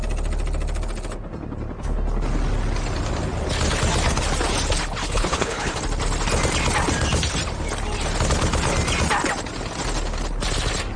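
Film action sound: a helicopter's rotor chopping, then sustained bursts of automatic gunfire from about three and a half seconds in, aimed at the helicopter.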